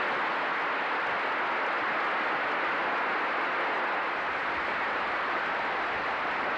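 Large crowd applauding steadily, an even wash of clapping heard through an old newsreel soundtrack.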